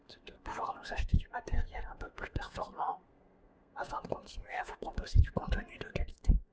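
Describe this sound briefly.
Whispered French speech in two stretches.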